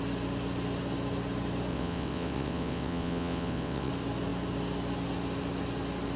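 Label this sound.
truck engine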